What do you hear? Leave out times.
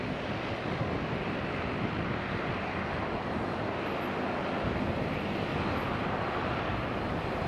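Jet engines of a Boeing 777 rolling along the runway with its spoilers raised, a steady rushing roar.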